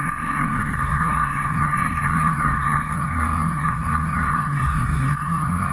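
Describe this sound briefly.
Turbocharged Polaris Dragon snowmobile's two-stroke engine running under way, its pitch rising and falling with the throttle.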